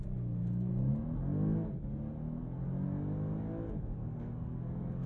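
2022 Bentley Flying Spur Hybrid's 2.9-litre twin-turbocharged V6 pulling at full throttle from a standstill in Sport mode, heard from inside the cabin. Its pitch rises through the gears of the eight-speed dual-clutch gearbox, dropping at quick upshifts about one and a half seconds in and again about three and a half seconds in, over a steady road rumble.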